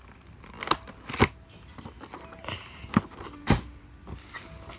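Hands handling a cardboard box and a plastic bag: a few scattered faint taps and knocks with soft rustling between them.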